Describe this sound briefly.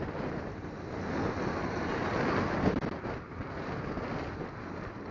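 Wind rushing over a cyclist's camera microphone while riding in traffic, with a car overtaking close alongside.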